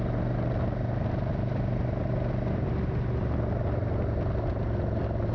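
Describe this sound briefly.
Suzuki Intruder 1400's V-twin engine running at a steady pitch while the motorcycle is being ridden at an even speed.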